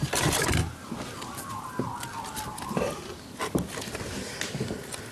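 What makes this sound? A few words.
handling noise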